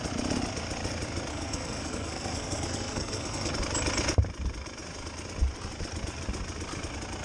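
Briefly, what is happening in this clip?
Dirt bike engine running close up as the bike is ridden along a rough woodland trail, with a few short knocks along the way.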